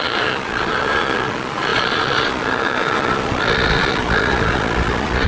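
A person's breathing, close to the microphone: a steady series of audible in-and-out breaths, about one a second.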